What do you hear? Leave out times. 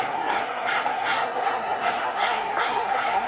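MTH O-gauge model train, a diesel locomotive with passenger cars, rolling along three-rail track.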